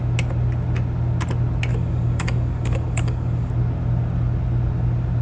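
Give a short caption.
Keystrokes on the Amiga 2000's keyboard as a web address is typed.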